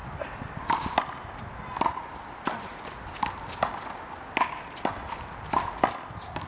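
A rubber handball being struck and bouncing off hands, wall and concrete: about a dozen sharp smacks at uneven intervals, several in quick pairs, each with a short hollow ring.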